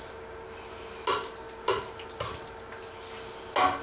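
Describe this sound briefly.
A utensil knocking against a stainless steel mixing bowl while batter is stirred by hand: four sharp clinks with a short ring.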